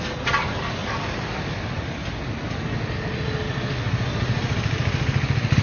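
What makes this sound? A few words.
engine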